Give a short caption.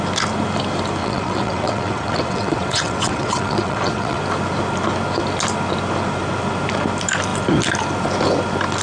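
Close-miked eating sounds: a person biting and chewing adobo chicken drumstick and rice, with many short, sharp clicks and smacks of mouth and fingers scattered through.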